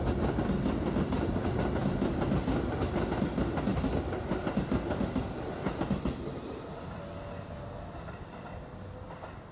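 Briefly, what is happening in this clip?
Keikyu 800 series six-car electric train passing close by, its wheels clattering over the rail joints in a rapid run of clicks over a rumble.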